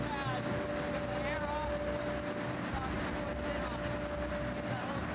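Steady drone of a fishing boat's engine room, with the diesel running and a held hum on top. A man's voice comes through the noise at times.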